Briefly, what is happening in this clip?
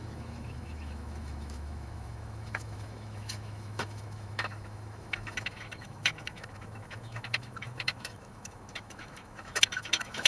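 Scattered metallic clicks, clinks and scrapes of hands and tools working under a car, near the exhaust pipe and oil pan.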